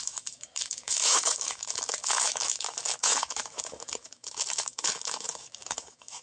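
Foil wrapper of a trading-card pack being torn open by hand. A few loud rips come in the first half, followed by quieter crinkling of the foil.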